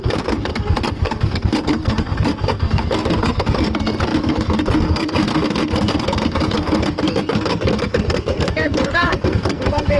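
Several homemade whirling bottle toys (plastic bottles on strings whirled around hand-held sticks) making a dense, continuous rasping buzz together.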